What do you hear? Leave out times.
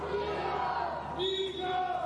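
Football crowd in the stands chanting, a chant of long held notes repeated over and over.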